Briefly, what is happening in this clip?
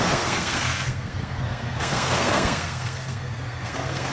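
Audi A6 estate's engine running hard as its spinning wheels churn through slushy, icy floodwater, throwing up splashes of mud and water that come in several surges.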